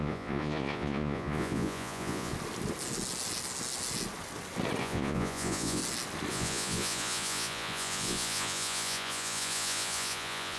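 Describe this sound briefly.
Thunderstorm.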